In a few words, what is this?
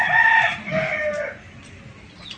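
rooster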